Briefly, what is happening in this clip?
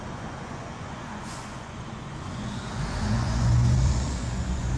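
Diesel engine of a 2002 Pierce Dash tiller ladder truck (Detroit Diesel Series 60 straight-six) running at low speed as the truck manoeuvres, with several short, sharp air-brake hisses and a few high brake squeals.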